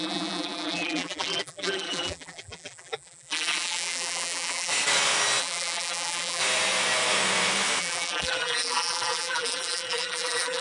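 Twist drill bit boring through steel plate with a steady whine. After a couple of brief breaks, an angle grinder's cut-off wheel cuts steel bar from about three and a half seconds in with a loud, steady grinding.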